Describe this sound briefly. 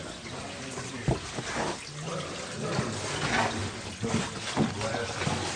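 Water trickling among wet rocks in a slot cave, with scuffing footsteps and a few sharp knocks from someone scrambling over the rock.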